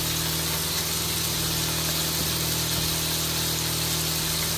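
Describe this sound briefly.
Beef slider patties sizzling in hot oil in a nonstick skillet. A few sharp clicks of a metal spatula against the pan stand out at intervals as the patties are turned.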